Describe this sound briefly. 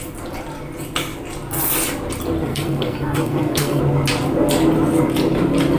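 A person chewing tender chicken meat with scattered wet mouth clicks and lip smacks.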